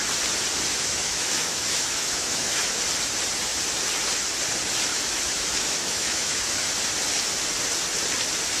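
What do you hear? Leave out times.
Water sheeting off the rim of a large stone fountain basin and splashing into the pool below: a loud, steady rush that does not change.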